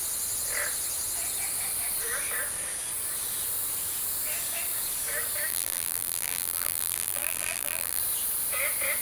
Woody House, 埔里鎮桃米里 - Bird calls and Frogs sound
Frogs sound, Bird calls